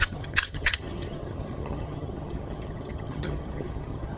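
Crisp fried fuchka (panipuri) shells cracking and crunching, four sharp crunches in quick succession within the first second, then a steady background noise.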